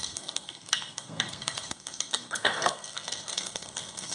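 Cumin seeds crackling in hot oil in a kadai: irregular sharp pops and crackles over a faint frying hiss.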